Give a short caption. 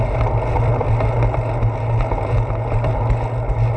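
Steady low rumble of wind buffeting and road vibration picked up by a handlebar-mounted GoPro Hero 4 as a bicycle rolls along a concrete path.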